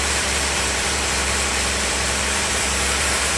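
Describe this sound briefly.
Large sawmill band saw running and cutting lengthwise through a big trembesi log.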